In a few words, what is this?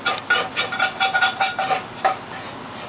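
pan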